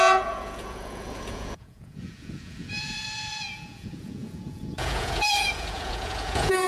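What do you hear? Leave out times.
A quick succession of locomotive horn blasts from many different trains, cut one after another.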